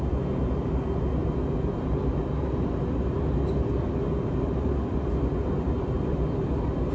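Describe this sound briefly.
Steady cabin noise of an Airbus A321neo airliner on its approach: engine and airflow hum with a few constant tones.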